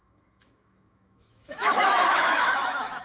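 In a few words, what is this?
laughter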